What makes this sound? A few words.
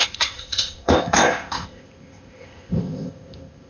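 drill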